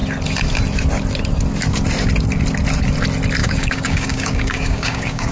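Pigs slurping and sucking up watery slop from a feeding pan, a steady run of irregular slurps and smacks.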